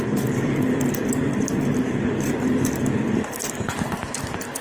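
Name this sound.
spudger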